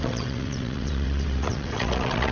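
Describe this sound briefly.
JCB 65R-1 mini excavator's diesel engine running steadily while the hydraulic arm works the bucket.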